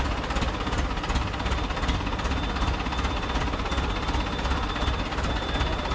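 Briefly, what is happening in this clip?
Loud, unbroken din of a street procession: many voices over a running vehicle engine, with a rapid pounding going on throughout.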